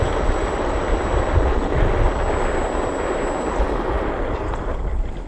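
Electric motor and propeller of an E-flite Valiant RC plane running while it taxis, with wind rumbling on the onboard microphone. A thin, high steady whine runs through it and stops about three and a half seconds in.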